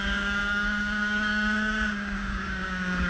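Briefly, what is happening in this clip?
Racing kart engine recorded on board at close range, running hard; its pitch climbs as the kart accelerates and drops as it slows for corners, several times over.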